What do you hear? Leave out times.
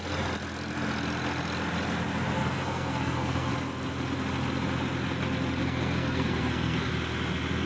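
Sonalika DI-50 RX tractor's diesel engine running steadily while it pulls a rotavator through wet paddy-field mud.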